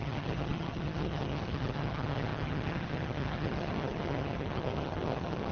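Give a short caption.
Surf breaking and washing up a beach, with wind buffeting the microphone as a heavy low rumble.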